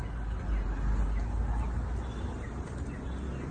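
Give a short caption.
Birds calling.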